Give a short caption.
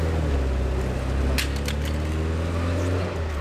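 Car engine heard from inside the cabin while driving through town, a steady low rumble.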